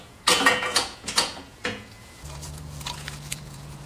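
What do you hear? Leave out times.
Hand tools clinking, knocking and scraping against the metal of a motorcycle engine.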